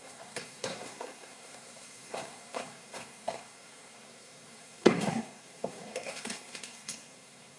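Cookware clattering: a utensil knocking and scraping against a pan in a string of irregular knocks. The loudest comes a little past halfway, followed by a quick cluster of lighter clinks.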